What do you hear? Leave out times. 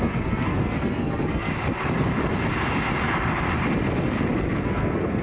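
Boeing 747-400's four turbofan jet engines running as the jumbo jet taxis and turns on the runway: a steady jet rumble with a thin high whine.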